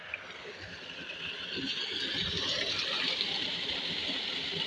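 Pumped water gushing from a pipe outlet and splashing into a concrete tank: a steady rushing hiss that grows louder about two seconds in.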